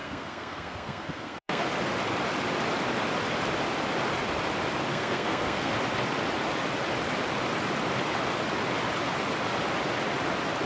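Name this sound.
river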